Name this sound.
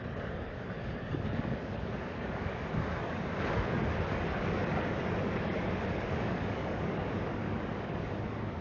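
ocean surf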